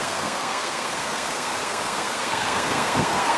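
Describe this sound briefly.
Bombardier Global 7500's twin GE Passport turbofans running at low taxi power.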